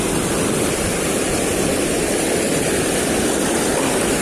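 Water rushing steadily over a concrete river weir and churning into white water below it, an even rushing noise with a low rumble underneath.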